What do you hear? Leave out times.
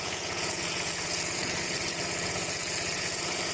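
Mud-bogging pickup truck's engine running steadily, its pitch wavering slightly, while the truck sits stuck in a deep mud pit with its tires spinning.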